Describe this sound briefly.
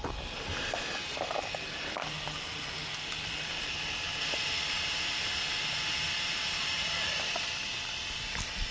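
Traxxas E-Revo RC truck with a 2000 kV brushless motor on a speed run.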